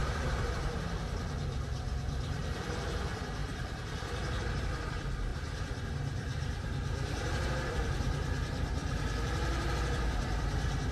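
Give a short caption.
Ural-375D truck's ZIL-375 V8 petrol engine idling steadily.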